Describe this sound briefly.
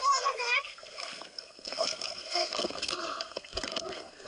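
Water splashing and slapping in a swimming pool as children play.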